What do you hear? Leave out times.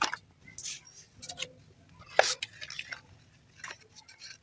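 Paper packet of slate pencils being handled and opened: irregular crinkling and rustling of the paper, with light clicks of the slate pencils knocking together.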